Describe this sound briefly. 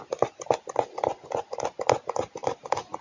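Punch-needle embroidery.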